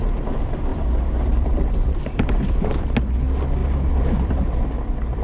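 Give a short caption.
A Jeep's engine runs in a steady low rumble as it drives over a rough, rocky dirt trail.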